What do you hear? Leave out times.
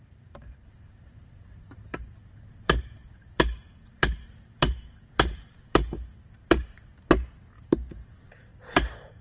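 Cold Steel Bushman fixed-blade knife chopping into a branch laid on a wooden stump: a quiet start.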